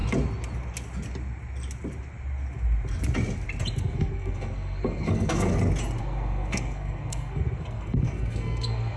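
Pacific parrotlet nibbling and husking seeds from a millet spray: scattered small clicks and crackles of its beak, with one louder knock near the end.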